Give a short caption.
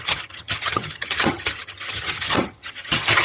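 Cardboard Milkybar advent calendar being handled and a chocolate worked out of it: crinkling and tearing card with a run of sharp cracks and knocks.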